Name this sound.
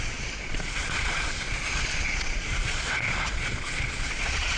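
skis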